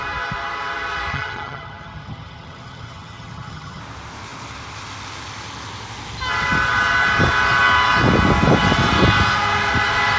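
Diesel freight locomotive's air horn sounding for a grade crossing: a long blast of about two seconds, a pause, then a longer, louder blast starting about six and a half seconds in, with low knocks underneath as the train draws near.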